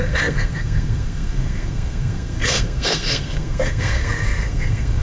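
Woman crying: a few short, sharp breaths, most of them between about two and a half and four seconds in, over a low steady hum.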